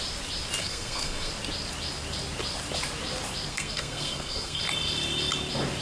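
A rapid high chirping repeating evenly about four times a second, with a short steady whistled note a little after four seconds in. Scattered soft clicks and squelches come from a hand mixing and squeezing rice on a plate.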